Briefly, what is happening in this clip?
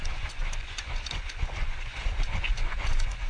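Mountain bike ridden over a gravel trail: tyres crunching on loose gravel, with frequent clicks and rattles from the bike over rough ground above a low rumble.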